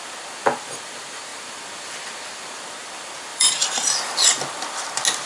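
A spoon clinking and scraping against a ceramic bowl while scooping ice cream. The clinks begin about three and a half seconds in, the first the loudest; one short knock comes earlier, just under a second in.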